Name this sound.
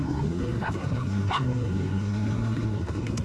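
motorcycle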